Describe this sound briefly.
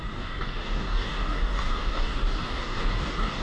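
Rushing whitewater foam around a stand-up paddleboard riding a broken wave, with wind buffeting the camera microphone.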